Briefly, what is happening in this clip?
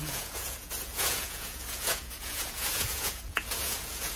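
Thin plastic carrier bag rustling and crinkling as it is handled and opened, in irregular swishes and crackles.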